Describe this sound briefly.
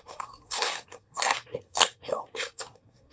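Close-miked crunching and chewing of crisp raw green vegetable stems.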